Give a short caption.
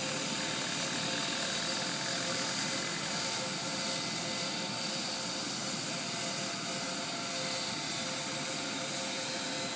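Boeing 727-59 cargo jet's turbines giving off a steady high-pitched whine over a loud hiss while the aircraft is pushed back.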